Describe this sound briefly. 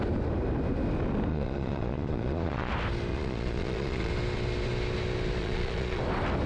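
A small engine running steadily while a tuk-tuk drives along.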